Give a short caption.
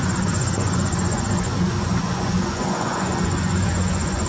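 Insects trilling in a fast, high-pitched pulsing chorus over a low steady hum.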